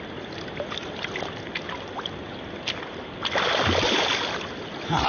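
Steady river flow, then a steelhead splashing hard in shallow water about three and a half seconds in as it is released from the angler's hands, lasting about a second. A short, louder burst follows near the end.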